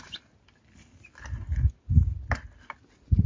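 Hoe blade chopping into loose red soil and dragging it down into a drainage trench: a few dull thuds and scrapes of falling earth, with a quiet pause about half a second in and the last stroke near the end.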